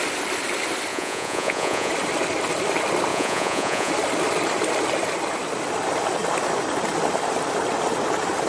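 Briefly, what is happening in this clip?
Shallow rocky stream rushing and splashing over stones.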